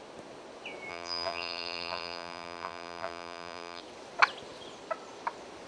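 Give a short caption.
Young wild turkey toms (jakes) calling.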